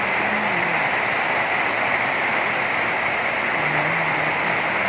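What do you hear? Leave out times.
Heavy rain falling steadily: an even, unbroken hiss of drops on wet paving, slate roofs and foliage.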